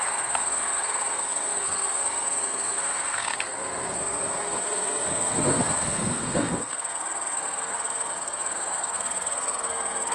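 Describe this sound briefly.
Steady, high-pitched insect chorus, a continuous shrill trill.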